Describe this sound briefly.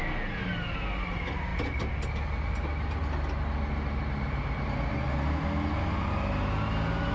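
Euclid rock truck's diesel engine heard from the cab on a ride, running steadily.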